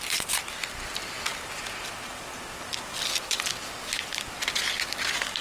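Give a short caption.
A Pop Rocks candy packet being torn open and handled, its wrapper crinkling in short sharp crackles.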